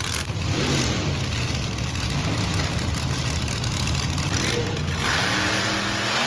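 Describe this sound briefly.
Drag-racing car engines. First a vintage drag car's engine rumbles loudly as it drives past and pulls away.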